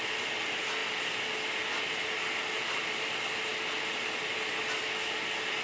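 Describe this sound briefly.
Steady hiss with a faint hum, and now and then the soft scrub of a paintbrush working acrylic paint on canvas.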